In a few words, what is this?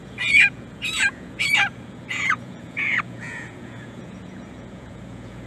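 chicken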